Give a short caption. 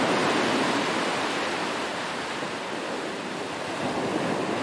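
Small ocean waves breaking and washing up a sandy beach.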